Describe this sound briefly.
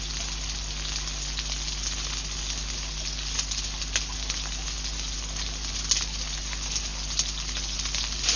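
Onion and chilli sizzling in hot oil in a frying pan, with stirring.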